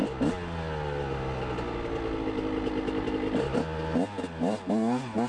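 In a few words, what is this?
dirt bike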